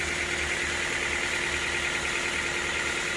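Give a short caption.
Band sawmill running steadily as its blade saws lengthwise through a large mahogany log, a loud, constant machine drone with a high steady whine over it.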